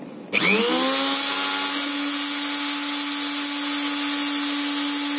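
Philips HR2223 blender's bare brushed motor switched on at speed 3: it starts about half a second in, winds up quickly in pitch and settles into a steady, loud, high whine. It is running at full speed on its freshly rewound armature, the earlier shorted winding that made it spin weakly now cured.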